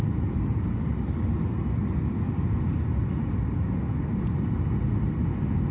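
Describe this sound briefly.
Steady low rumble of jet engines and rushing air heard inside an airliner cabin on final approach, the aircraft descending with flaps out for landing.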